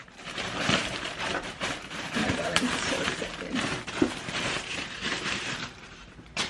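Plastic mailer bag being torn open and handled: crackling, crinkling and tearing, dying down toward the end, with one sharp click near the end.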